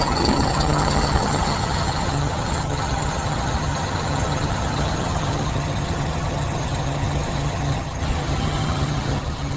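Truck-mounted water well drilling rig running loud and steady, its engine and air blowing out the borehole. About nine and a half seconds in, it gives way to a lower, pulsing engine drone.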